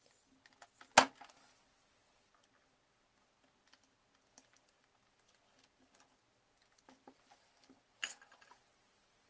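Light clicks and knocks of a charger cable and plastic power adapter being handled on a cutting mat, with one sharp knock about half a second in and a few more near the end.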